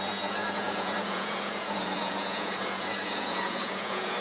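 Table saw running with its blade tilted, ripping a bevelled slope along a spruce trim piece; a steady saw noise with a faint hum underneath.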